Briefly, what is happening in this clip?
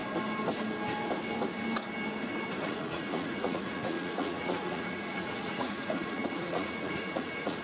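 Comeng electric train passing over a level crossing. A rising motor whine comes as it gathers speed.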